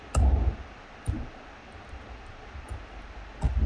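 Computer keyboard being typed on: a few scattered keystroke clicks, with heavier clusters about half a second in and near the end.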